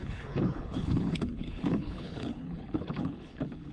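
Handling noise aboard a fishing kayak: irregular low rumbling and knocking as the rod and gear are moved, with a couple of sharp clicks.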